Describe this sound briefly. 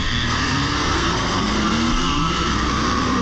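Vintage motocross motorcycles racing at close quarters, their engines loud and steady, rising and falling in pitch as the riders work the throttle.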